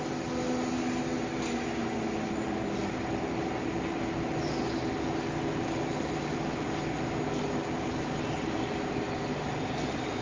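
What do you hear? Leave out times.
Heian SR-331P CNC router's spindles cutting solid-wood stool-seat blanks: a steady machine whine over a loud hiss of cutting and dust extraction.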